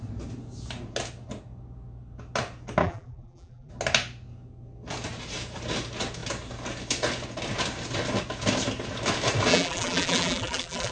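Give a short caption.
Kitchen handling noise: a few sharp knocks.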